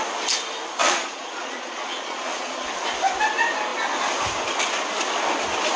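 Steady rushing hum of a busy airport security area, with faint distant voices and two sharp knocks about half a second and half a second in.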